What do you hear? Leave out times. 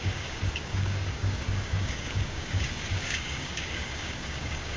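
Water splashing and gurgling along the hull of a C&C Mirage 24 sailboat under sail, with wind buffeting the camera microphone and a few sharper splashes scattered through.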